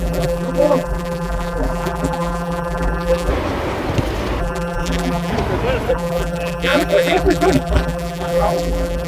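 Players' voices calling out across an outdoor football pitch, then a single sharp thud of the ball being kicked about seven and a half seconds in.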